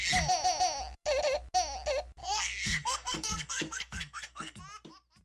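Laughter: a run of quick giggling bursts that grow fainter and stop about five seconds in.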